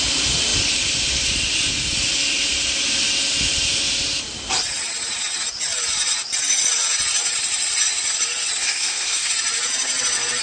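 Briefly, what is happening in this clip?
A 2x72 belt grinder running with a steel-and-copper billet pressed against the belt, grinding off weld and mild steel to expose the copper layers.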